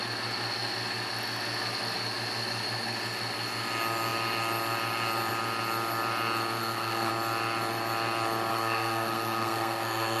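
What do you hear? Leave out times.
Stepper-motor-driven MDF rose engine lathe running through its final cut, the belt-driven cutter working into a small medallion.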